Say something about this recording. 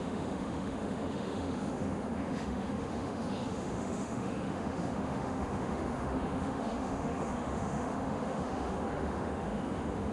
Ambience RUC Car-Park Afternoon Birds Distant Traffic Pass-by Motorbike External Air Suburban daytime
Ambient recording of a car park in a suburban neighbourhood, close to a main road in Johannesburg South Africa.
You can hear mainly birds and distant traffic, including one rather loud motorbike pass-by.
Recorded with the internal mics on a Tascam DR-07 and very slightly cleaned up in iZotope RX.
Ambience, Car-alarm, Car-Park, daytime, Distant-Traffic, External, Motorbike, Pass-by, Suburban